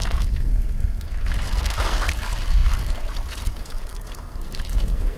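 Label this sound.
water splashing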